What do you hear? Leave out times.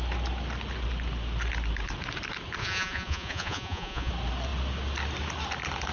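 Plastic candy wrapper being handled, crinkling and crackling.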